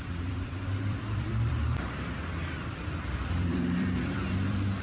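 Low hum of a motor vehicle's engine. It cuts off abruptly about two seconds in and comes back louder about a second and a half later.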